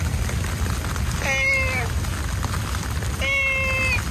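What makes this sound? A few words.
cat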